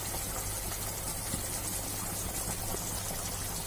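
Thin potato curry boiling in a kadai: a steady soft bubbling with a few faint pops.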